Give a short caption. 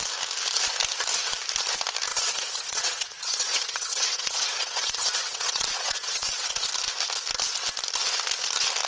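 Blood cockle shells clattering and scraping against a steel wok as they are stir-fried with two metal spatulas, a dense continuous rattle.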